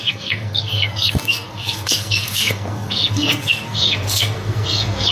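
Young chickens peeping: short, high chirps, each sliding down in pitch, repeated a few times a second, with a sharp knock about one and a half seconds in.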